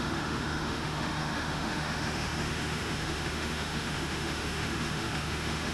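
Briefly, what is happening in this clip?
Claas 8060 combine harvester's engine running steadily at an even level, as a constant low drone with a rushing noise over it, while its unloading auger pours out harvested paddy.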